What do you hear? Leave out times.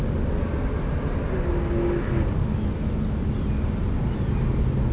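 Steady low rumble of distant engine noise.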